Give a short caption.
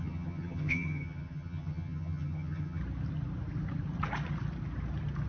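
Macaques splashing in shallow pond water.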